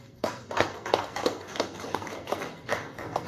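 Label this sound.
clapping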